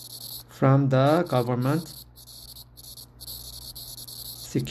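Insect trilling high-pitched in short stretches of up to a second, starting and stopping throughout, behind a man's voice.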